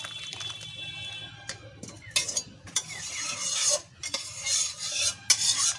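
A spoon scraping and knocking against a metal kadai as thick curry is scooped out into a steel bowl, in a run of short scrapes that grow louder and busier about halfway through.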